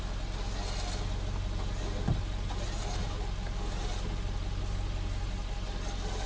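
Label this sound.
engine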